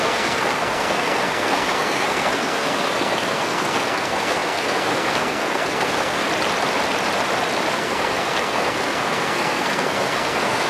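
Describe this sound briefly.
Shallow river rapids rushing steadily over rocks, close to the microphone.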